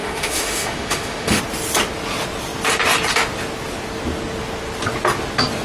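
Soft rustling and light clicks as a cat stirs on bedding with a felt pirate hat on its head: scattered ticks, a quick cluster about two and a half seconds in, two more near the end, over a faint steady hum.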